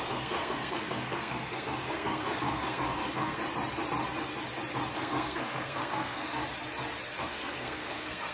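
A steady rushing hiss over a low hum, easing off a little near the end.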